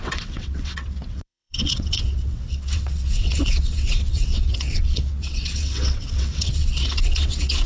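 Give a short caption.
Hand tools working on metal: a screwdriver and nut driver turning worm-gear hose clamps on a transmission cooler line.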